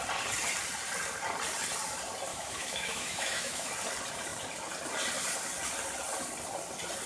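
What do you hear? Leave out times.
Catfish pieces frying in hot oil in a pan: a steady sizzle with small crackles.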